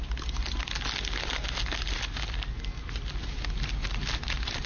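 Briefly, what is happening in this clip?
Metallized plastic snack bag crinkling and crackling as hands squeeze and open it, in several bursts of sharp crackles, over a steady low hum.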